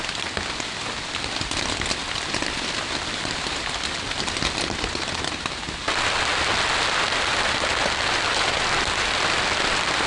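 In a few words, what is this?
rain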